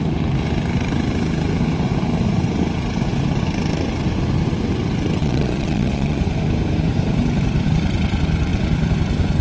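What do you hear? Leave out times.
AH-64 Apache attack helicopters running on the ground: a loud, steady rumble of twin turboshaft engines and turning rotors with a fast, even pulsing.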